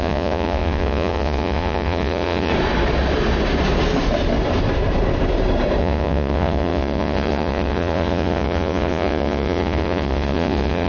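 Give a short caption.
Freight train cars (tank cars and covered hoppers) rolling past at steady speed: steel wheels on rail making a continuous, even noise with no break.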